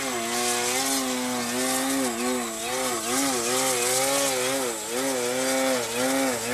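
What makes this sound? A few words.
model airplane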